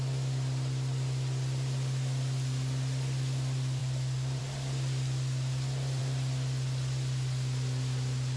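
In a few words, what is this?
outboard motor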